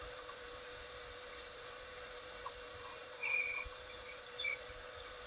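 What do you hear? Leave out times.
Small lathe running with a steady hum and whine while sandpaper is held against the spinning pen blank, giving short faint squeaks now and then.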